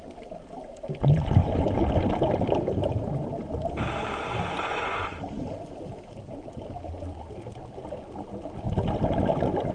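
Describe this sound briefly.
Scuba breathing through a regulator, heard through an underwater camera housing.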